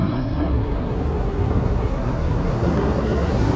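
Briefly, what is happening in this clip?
Sea waves washing onto a beach, a steady rush of noise with wind on the microphone.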